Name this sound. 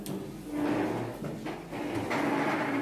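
crowd chatter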